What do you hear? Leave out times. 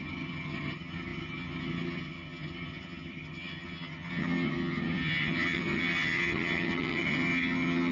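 Dirt bike engine running as the bike is ridden over sand, its revs rising and falling with the throttle.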